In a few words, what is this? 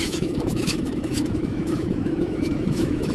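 trowel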